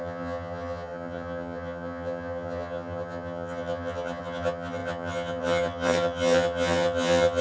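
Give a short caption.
Metal lathe switched on.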